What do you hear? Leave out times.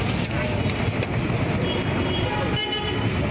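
Busy street ambience: steady traffic noise with several short vehicle horn toots and background voices.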